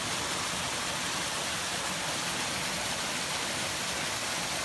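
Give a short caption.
Small forest waterfall splashing onto rocks.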